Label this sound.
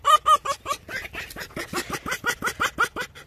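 fox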